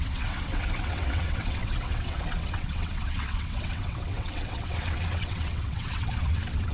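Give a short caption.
Water trickling steadily into a garden pond, with a low rumble underneath.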